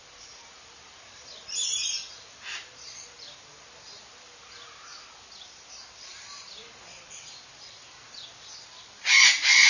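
Rhinoceros hornbill calling: two loud, harsh calls in quick succession near the end, with a shorter harsh burst about a second in, over faint chirping of small birds.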